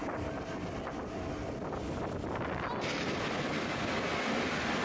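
Steady rush of wind on the microphone mixed with the running noise of a spinning rocket ride, with the hiss getting brighter about three seconds in.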